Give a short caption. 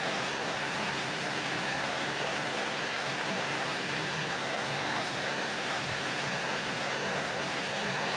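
Ornamental pond fountains: several jets of water falling back and splashing into the pond, a steady, unbroken rush of spray.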